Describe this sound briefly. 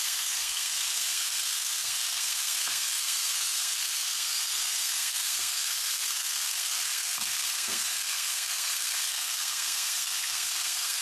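Chicken pieces sizzling in hot oil in a wok, a steady hiss, with a few light knocks as a wooden spatula stirs them.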